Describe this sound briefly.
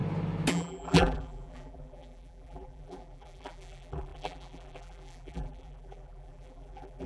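Mechanical-dial microwave oven humming steadily while it runs.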